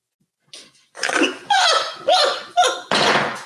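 A woman laughing into a close microphone: after a short quiet start, a run of short laughs begins about a second in, ending in a long breathy gasp near the end.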